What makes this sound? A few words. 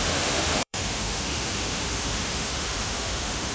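waterfall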